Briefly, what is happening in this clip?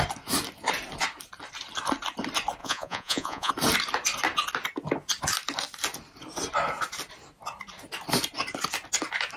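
Close-up eating sounds of a man working braised meat off a bone: chewing, sucking at the bone and smacking his lips, a dense irregular run of clicks.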